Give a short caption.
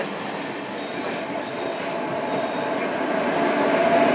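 A train running at speed, heard from the open door of a moving passenger coach.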